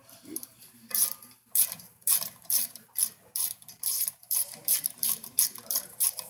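Hand ratchet wrench clicking in quick back-and-forth strokes, about two or three a second, as the socket loosens the bolts on the rear U-joint at the differential of a Chevy S10's drive shaft.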